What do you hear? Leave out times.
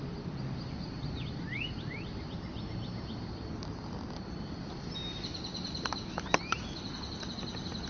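Outdoor ambience of songbirds.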